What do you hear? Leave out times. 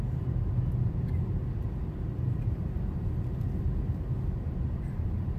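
Road noise inside a car driving slowly on a snow-covered road: a steady low rumble of tyres and engine, with a few faint ticks.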